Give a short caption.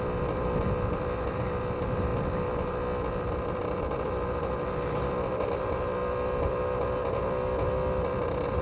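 Yamaha F1ZR's two-stroke single-cylinder engine running steadily under way.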